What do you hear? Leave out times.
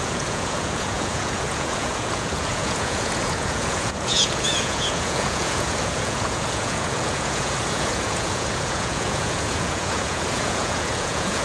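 Shallow creek running steadily over rocks among ice shelves.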